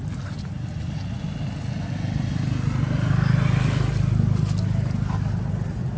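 A motorbike passes on the road, its engine growing louder to a peak about three and a half seconds in and then fading away. Right at the start, a brief squeal that rises and falls in pitch, from a baby macaque.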